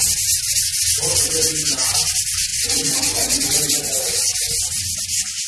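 Blackboard duster rubbing chalk off a blackboard in quick repeated strokes, a continuous scratchy hiss as the board is erased.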